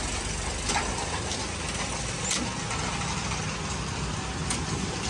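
Mahindra Yuvo Tech+ 265 tractor's diesel engine running steadily, with a few faint ticks.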